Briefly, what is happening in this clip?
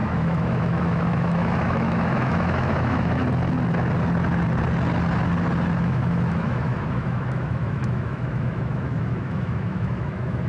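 Heavy trucks' diesel engines running at low speed as they pass, over continuous road traffic noise.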